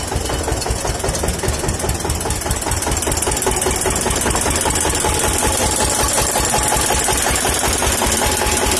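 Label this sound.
tractor engine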